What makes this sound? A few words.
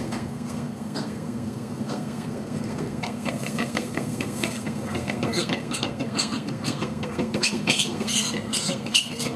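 hay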